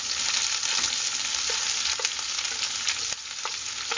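Freshly added sliced onions and curry leaves sizzling in hot oil in a nonstick kadai, stirred with a wooden spatula that knocks lightly against the pan a few times.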